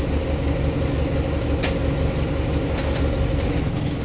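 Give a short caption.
Cabin sound of a Volvo B5TL double-decker bus: the diesel engine and running gear give a steady low rumble with a hum.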